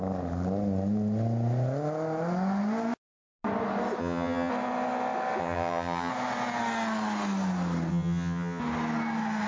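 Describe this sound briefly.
Small rally hatchbacks, among them a Citroën Saxo and a first-generation Volkswagen Golf, taking a bend one after another at full pace, engines revving up through the gears and dropping as they lift off and brake, again and again.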